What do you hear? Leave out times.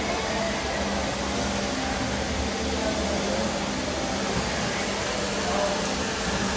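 Boeing 737 MAX jet airliner with CFM LEAP-1B engines taxiing at low power: a steady rumble and hum from its engines.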